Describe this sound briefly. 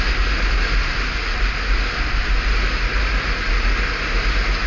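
Wind buffeting the microphone of a helmet-mounted camera on a moving motorcycle, with the steady drone of the bike and road underneath. The sound stays the same throughout, with no change in speed.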